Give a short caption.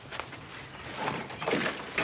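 A few sharp knocks.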